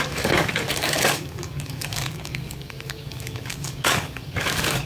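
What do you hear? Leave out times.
Clear plastic bags crinkling and rustling as bagged toys are handled and taken out of a cardboard box, in irregular bursts with a couple of sharp knocks.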